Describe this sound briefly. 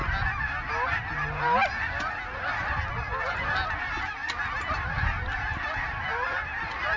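A large flock of geese calling continuously in a dense chorus of honks.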